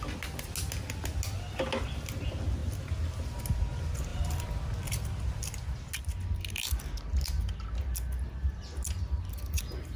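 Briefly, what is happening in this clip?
Hard-boiled chicken eggs having their shells cracked and peeled off by hand over a steel bowl of water.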